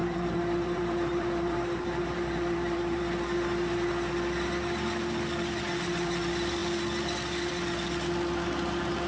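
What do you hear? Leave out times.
Diesel engine of heavy farm machinery running steadily.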